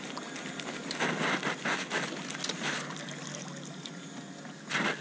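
Irregular knocks and rattles as a Johnson outboard motor is handled by its cowling and tiller on a jon boat, with a louder sharp knock about five seconds in.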